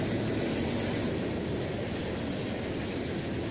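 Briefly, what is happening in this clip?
Freight train of covered hopper cars rolling past at close range: a loud, steady rumble of steel wheels on the rails.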